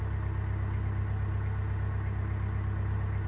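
Narrowboat's diesel engine running steadily under way; its note changes and grows louder near the end.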